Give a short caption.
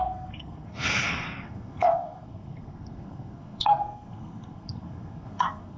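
A faucet dripping.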